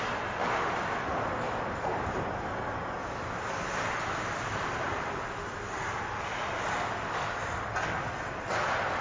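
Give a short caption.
Ice hockey play heard from behind the net: a steady hiss of skates scraping the ice, with scattered clacks of sticks and puck.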